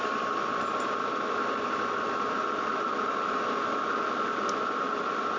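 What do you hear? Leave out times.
Metal lathe running with a steady mechanical hum and whine while a boring bar cuts the inside of a steel ring.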